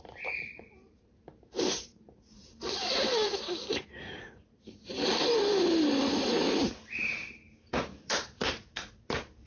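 A child's breathy vocal noises: two long hissing exhales, each with a falling groan in it, then a quick run of about eight sharp taps, about four a second, near the end.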